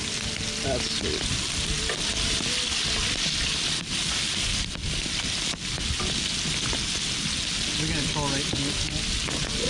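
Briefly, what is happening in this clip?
Food sizzling over a campfire: a steady frying hiss, broken by a few sharp pops.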